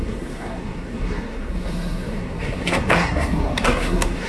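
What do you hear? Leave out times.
Small kick scooter wheels rolling over a smooth hard floor, a low steady rumble, with a faint steady hum and a few brief distant voices in the background.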